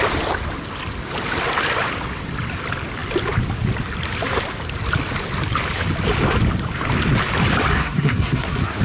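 Wind buffeting the microphone over small waves washing on the shore, the hiss swelling and fading every second or two.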